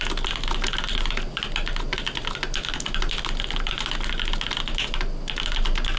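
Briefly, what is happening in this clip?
Continuous fast typing on a Cannon Keys Savage65 mechanical keyboard with Gateron Black Ink linear switches, which the builder notes are overlubed, on an FR4 plate with GMK keycaps and no foam.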